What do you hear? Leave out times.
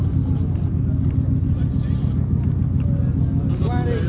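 A steady low engine drone.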